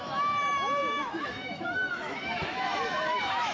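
Trackside spectators cheering, with several overlapping high-pitched shouts and calls of encouragement.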